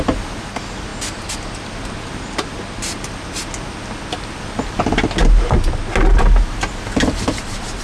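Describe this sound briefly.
Scattered clicks, taps and rustles of hands and a cloth working over a wooden table and objects being handled.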